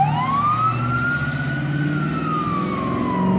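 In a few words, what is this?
ambulance siren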